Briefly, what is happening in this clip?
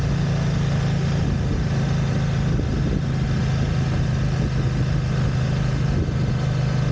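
Motorcycle engine idling.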